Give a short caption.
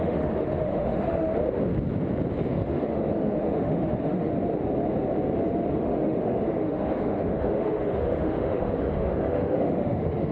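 Loud wind rushing over a pole-mounted action camera's microphone in paraglider flight.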